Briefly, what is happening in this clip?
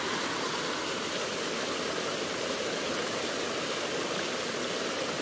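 Rushing water of a waterfall.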